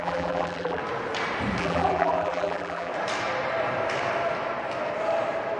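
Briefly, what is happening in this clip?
Ice hockey rink sound: spectators' voices calling and talking, broken several times by sharp knocks and thuds of sticks and puck against the ice and boards.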